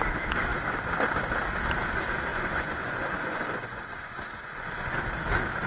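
Wooden roller coaster train running at speed over its timber track: a steady rumble with wind rushing over the microphone and a few sharp knocks, easing slightly around four seconds in and then building again.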